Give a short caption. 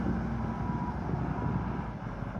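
Wheel loader with a snow-plow blade.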